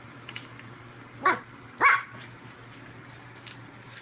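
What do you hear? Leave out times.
A puppy barking at her bone.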